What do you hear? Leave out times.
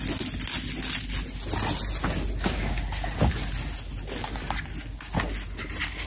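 Dry straw and twigs rustling, crackling and snapping as they are handled and broken, with irregular small clicks throughout.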